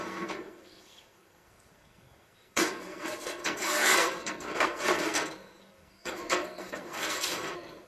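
Toaster oven door dropping open with a sharp click, then a steel knife blank scraping and rattling across the oven's wire rack in two long bouts as it is pushed in with tongs.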